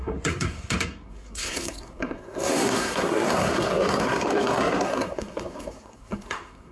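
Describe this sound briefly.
Household cleaning sounds: after a quiet stretch, a run of knocks and clinks as glass jars and a metal tray are picked up and set down on a hard marble tabletop.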